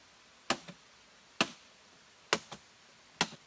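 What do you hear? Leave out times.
Machete chopping into a thick bamboo culm.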